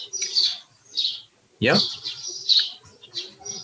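Birds chirping in short high calls, one every half second or so, with a man's brief spoken 'yeah?' about two seconds in as the loudest sound.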